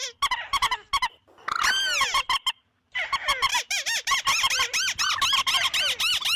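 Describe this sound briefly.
Mixed lure recording of rail calls (slaty-breasted rail, white-browed crake and purple swamphen).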